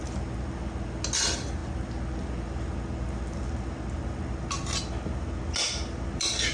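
Metal spatula scraping and knocking against a metal wok while scooping out stir-fried noodles: a short scrape about a second in, then a couple of light clicks and two sharp metal knocks near the end.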